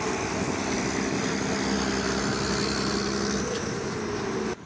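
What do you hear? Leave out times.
Street traffic: passing vehicles and engines over steady road noise.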